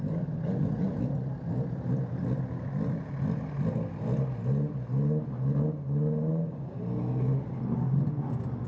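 Banger racing car engine revving up and down repeatedly as the car creeps forward, with short clatters mixed in.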